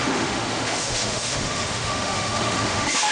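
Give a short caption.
Air-powered PowerHammer Model 415 degating hammer running in long bursts of rapid hammering against metal castings, knocking the gates off.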